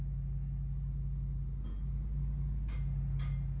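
A vehicle engine idling steadily, an even low hum, with two faint clicks about three seconds in.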